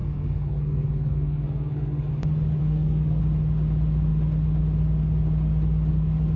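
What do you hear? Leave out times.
Ram 1500 pickup cruising at highway speed, heard from inside the cab: a steady low engine and tyre drone.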